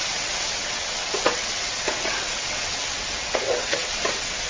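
Banana pieces sizzling in ghee in a frying pan on low flame, with a steel spatula scraping and tapping against the pan several times as they are stirred.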